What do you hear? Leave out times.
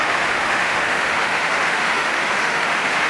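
A large concert audience applauding: dense, steady clapping.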